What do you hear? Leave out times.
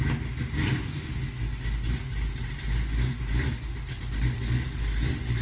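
468 stroker big-block V8 running with a deep rumble.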